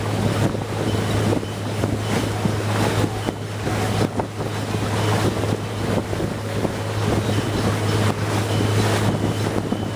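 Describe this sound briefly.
Boat under way: its engine runs with a steady low drone while the wake churns and rushes behind the stern. Wind buffets the microphone throughout.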